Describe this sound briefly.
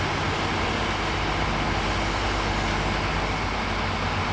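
Tracked hydraulic excavator's diesel engine running steadily under load as the boom and arm move, a steady low hum.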